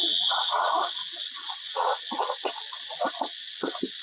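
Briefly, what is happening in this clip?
Dry leaf litter rustling and crackling in short, irregular bursts as a baby macaque scrabbles through it, over a steady high insect drone.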